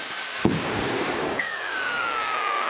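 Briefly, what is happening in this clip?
Large firework rockets launching with a rushing hiss and bursting in the air with several sharp bangs.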